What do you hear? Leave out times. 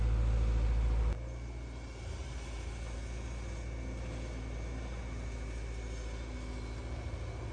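Diesel engine of a Sumitomo SH long-reach excavator running steadily under working load, its note swelling and easing as the boom works.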